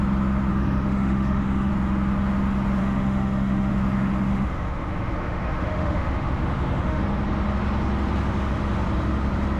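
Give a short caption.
Kenworth K200 cabover truck's Cummins diesel engine pulling along the road, with tyre and road noise.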